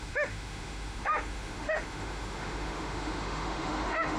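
About six short, high-pitched animal calls, faint and spaced out, two of them in quick succession about four seconds in.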